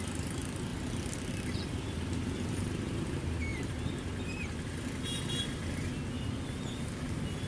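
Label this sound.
crossing alarm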